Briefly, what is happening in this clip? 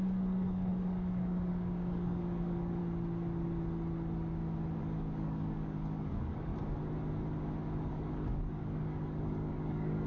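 Turbocharged Toyota 2JZ straight-six in a Mazda RX-8, heard from inside the cabin at motorway speed.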